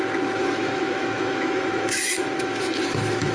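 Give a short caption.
A desoldering iron's tip melting solder joints on a circuit board, with a few short hisses and small clicks as capacitors are worked loose, over a steady electrical hum.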